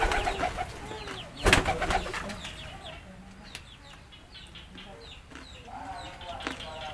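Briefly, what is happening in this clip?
Birds calling around a backyard: small birds chirping again and again, with chickens clucking now and then.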